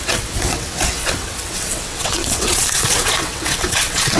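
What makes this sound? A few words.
card pack wrapper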